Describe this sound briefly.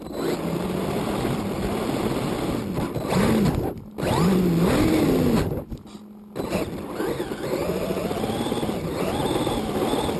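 A 1:10-scale RC car's motor, its pitch repeatedly rising and falling as the car speeds up and slows, with knocks and tyre noise as it runs over paving stones.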